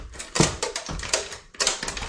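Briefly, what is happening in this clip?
Rapid metallic clattering and knocking as a VW T5 1.9 TDI cylinder head is rocked loose and lifted off the engine block.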